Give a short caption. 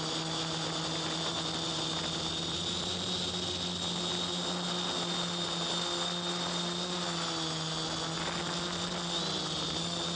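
Quadcopter's brushless motors and propellers, heard from the drone's own onboard camera: a steady buzzing drone with a high whine on top.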